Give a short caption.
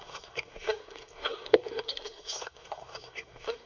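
Close-up chewing of French fries, moist and crunchy, in three stretches broken by short silent pauses.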